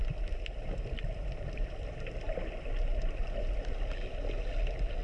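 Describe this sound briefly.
Underwater ambience picked up by a camera in its housing: a steady low rumble and hiss with many scattered crackling clicks.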